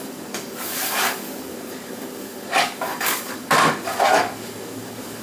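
Quilted fabric being handled and rustled, with a few sharp knocks of the rotary cutter and ruler being set down on the plastic cutting mat, the loudest about three and a half seconds in.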